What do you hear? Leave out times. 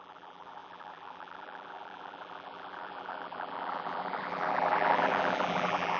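Fighter jet flying over.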